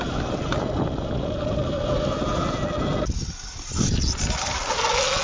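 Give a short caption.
Sur-Ron Light Bee X electric dirt bike riding hard on a dirt trail: a motor whine that wavers in pitch with the throttle, over a steady rumble of wind on the microphone and tyres on the ground.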